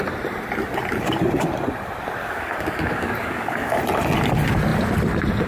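A car driving over a railroad grade crossing, its tyres rumbling and clunking across the rails and crossing panels, loudest about four and a half seconds in.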